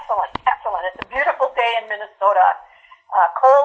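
Speech only: a woman talking over a telephone line, her voice thin and narrow-band.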